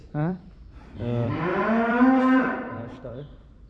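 A dairy calf moos once: one long call of about two seconds that rises in pitch and then holds.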